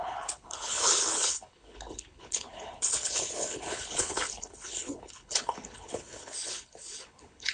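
Noodles being slurped up and chewed at close range: several noisy slurps, the longest about a second in and again around three to four seconds, among short wet clicks of chewing.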